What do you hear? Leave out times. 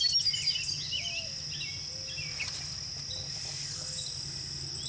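Steady high-pitched insect drone.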